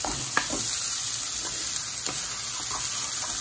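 Chopped onions, ginger and garlic sizzling in a nonstick frying pan while a wooden spatula stirs them, with a steady hiss and scattered light scrapes and taps of the spatula against the pan.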